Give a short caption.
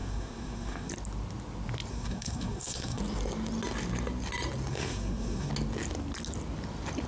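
Close-miked eating: crisp crunching bites into a breaded fried chicken cutlet and chewing, with scattered sharp crackles throughout.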